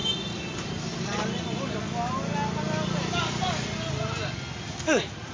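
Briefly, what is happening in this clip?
People talking over a steady low vehicle and street-traffic hum.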